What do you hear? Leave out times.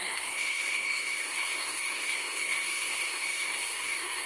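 Central Machinery portable electric pipe threader's motor running as the die cuts threads onto a steel pipe.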